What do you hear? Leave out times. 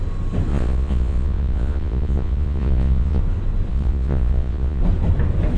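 JR West 201 series electric train heard from inside a motor car as it slows from about 65 to 40 km/h: steady rumble with the DC traction motor and gear whine slowly falling in pitch. Wheels click over rail joints now and then.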